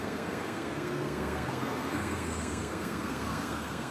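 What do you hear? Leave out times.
Traffic on a wet city avenue: cars and a trolleybus passing, tyres hissing on the wet road.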